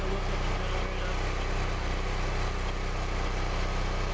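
A 10,000-watt propane (LP) generator running steadily with its compartment cover off, giving an even engine drone that does not change in speed.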